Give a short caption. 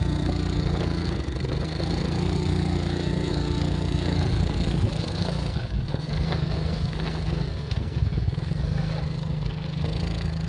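Small off-road vehicle engine running steadily while riding, its note shifting a little, with a few brief dips.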